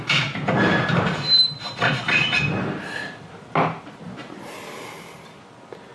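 Metal parts of a slow-running, water-cooled sharpening machine clattering and scraping as a fitting is moved to the machine's back and set in place, ending with a sharp knock about three and a half seconds in. A short soft hiss follows.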